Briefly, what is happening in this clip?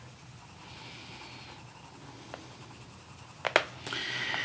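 A coloured pencil shades softly on paper.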